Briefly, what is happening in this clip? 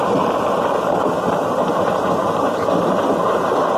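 Steady running noise of a vehicle's engine and wheels, heard from on board while it moves along.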